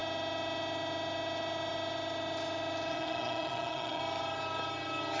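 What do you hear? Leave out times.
Hydraulic press brake's pump running with a steady hum and whine of several fixed tones.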